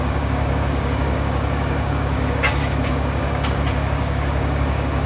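A truck engine idling steadily, with a few light clicks about halfway through.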